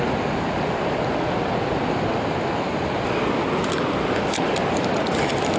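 Steady rush of a flowing river, with a few light clicks in the second half.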